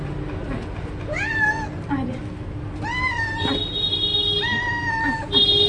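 A cat meowing three times. The first meow rises and falls; the other two are flatter and longer. A high steady tone comes in briefly between and after them and is loudest near the end.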